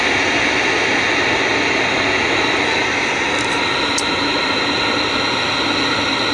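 Steady static hiss from the speaker of a 1970s KMC black-and-white tube TV with no signal tuned in, the sound that goes with the snow on its screen.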